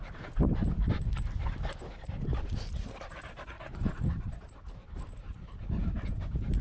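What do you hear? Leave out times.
A dog panting hard close by.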